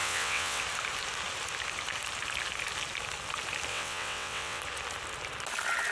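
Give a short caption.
Masala-coated mushroom pieces sizzling as they deep-fry in hot oil in a clay pot, with more pieces being dropped in: a steady, dense crackle of many small pops.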